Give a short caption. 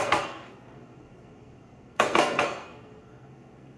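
Steel plate being rolled in a powered plate roller. The plate clangs sharply against the steel rolls in short clusters.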